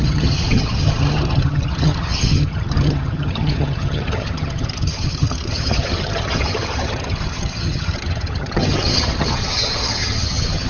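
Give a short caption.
Daiwa Fuego 3000 LT spinning reel being cranked steadily against a hooked fish, with wind buffeting the microphone.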